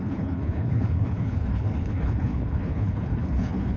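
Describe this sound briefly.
Blackpool tram no. 715 running along its track, heard from inside the car: a steady low rumble of motors and wheels on rail, with a few faint ticks.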